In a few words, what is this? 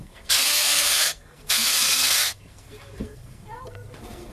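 cordless drill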